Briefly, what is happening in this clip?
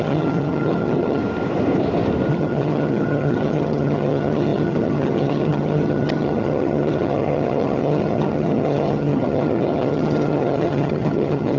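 Mizuma Railway electric train heard from inside the front car.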